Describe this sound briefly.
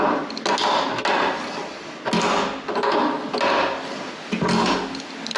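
PTFE thread tape crackling as it is pulled off the reel and wound onto a radiator valve tail.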